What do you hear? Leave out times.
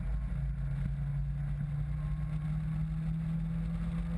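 Caterham Classic's engine running hard at track speed, heard from the open cockpit, its pitch stepping down and climbing again several times as the car is driven around the lap. A heavy rumble of wind runs underneath.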